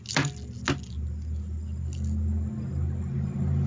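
Plastic fashion dolls knocked against each other: two sharp clacks within the first second, followed by a steady low hum.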